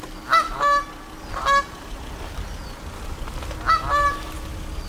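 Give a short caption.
Geese honking.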